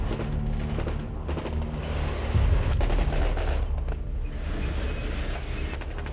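Rapid rifle and machine-gun fire, many shots in quick succession, over the low rumble of a tank's engine and tracks.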